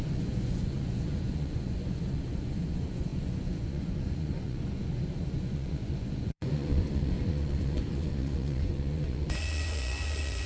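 Steady low rumble of a jet airliner's cabin noise, engines and airflow during the descent to land. About nine and a half seconds in it changes abruptly to a different steady low hum with several high, steady whining tones.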